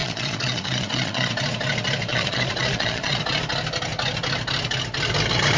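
Chevrolet Corvette C3's V8 engine at idle, a steady pulsing run as the car rolls slowly by, growing louder near the end as it comes closest; a magnificent idle.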